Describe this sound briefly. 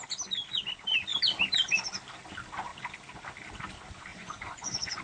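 Common blackbird young begging at the nest as the male parent feeds them.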